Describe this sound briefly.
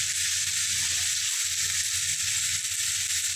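Chicken and potato pieces sizzling as they roast in masala in a steel kadai.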